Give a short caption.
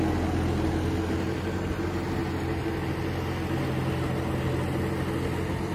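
John Deere 5050D tractor's three-cylinder diesel engine running steadily under load while driving a rotavator through dry soil.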